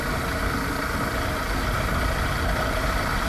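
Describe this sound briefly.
Suzuki Gixxer's single-cylinder engine running steadily while riding at moderate road speed, with road noise.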